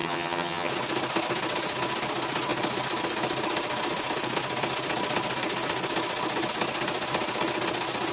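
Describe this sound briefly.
CNY E900 computerized embroidery machine stitching a design: steady, continuous needle stitching as the embroidery hoop is moved under the needle.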